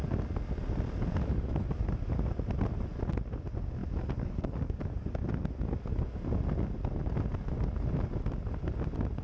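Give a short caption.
BMW G650GS single-cylinder motorcycle engine pulling away from a stop and accelerating.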